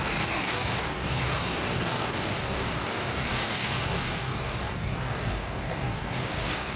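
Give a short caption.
Steady rushing background noise over a low hum.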